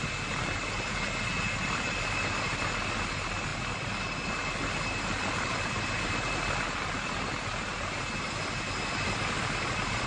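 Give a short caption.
Helicopter flying, heard from aboard: a steady rush of engine and rotor noise with a thin, steady high-pitched turbine whine.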